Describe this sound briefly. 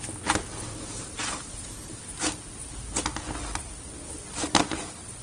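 Hands squeezing and pressing thick slime, giving soft squelches with irregular sharp little crackles and pops as air pockets in the slime burst.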